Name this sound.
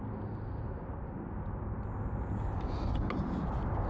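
trail camera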